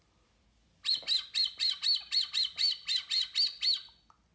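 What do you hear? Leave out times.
Wooden Brazilian teal call (Maurilio Coelho pio) blown to imitate the duck.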